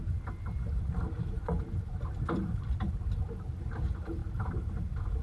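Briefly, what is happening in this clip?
Water slapping and lapping against the hull of a small boat drifting at sea, over a steady low rumble, with scattered small knocks and clicks.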